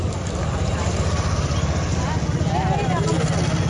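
Voices of a milling crowd over a low, throbbing rumble that swells louder about three seconds in.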